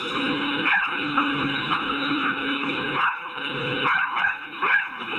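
Small dog barking at a running upright vacuum cleaner, several short high cries that bend up and down in pitch, over the vacuum motor's steady hum.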